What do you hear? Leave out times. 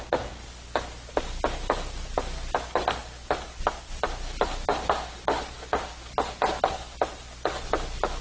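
Chalk tapping and scraping on a blackboard as a line of text is written out.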